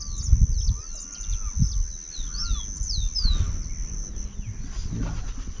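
Wild birds calling with many short chirps that sweep up and down, over wind rumbling on the microphone, with a steady high-pitched whine running under it.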